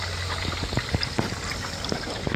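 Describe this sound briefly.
Small electric automotive coolant pump running with a low steady hum, circulating water through a motorcycle's split-radiator cooling loop during a flow test. Water trickles through the system, and a few sharp clicks come through the hum.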